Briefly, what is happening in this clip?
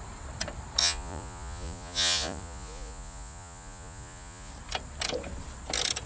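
Hand-worked log-support mechanism on a sawmill bed clicking like a ratchet, with a few single clicks.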